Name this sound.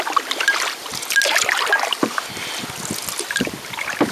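canoe paddle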